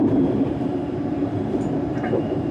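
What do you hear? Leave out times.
Cabin noise of a Class 385 electric multiple unit running at speed.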